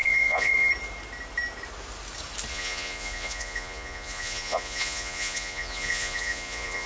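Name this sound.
beeper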